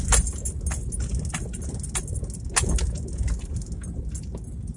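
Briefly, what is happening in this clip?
Car driving over a cobblestone road, heard from inside the cabin: a steady low rumble from the tyres and running gear.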